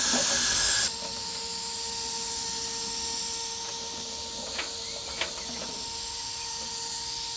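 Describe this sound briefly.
A live-steam model locomotive hissing steam, with scattered light clicks.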